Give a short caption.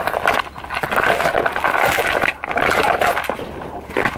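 Small cosmetics such as lip balm and lipstick tubes being handled and pushed into a small coated-canvas pouch: irregular rustling with light clicks and knocks.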